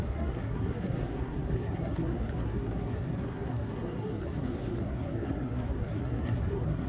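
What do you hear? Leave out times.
Steady engine hum and tyre rumble of a vehicle driving on a winter dirt road, heard from inside.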